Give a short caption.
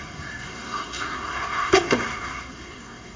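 Glass lid and metal cookware on a large preheated pot used as a stovetop oven.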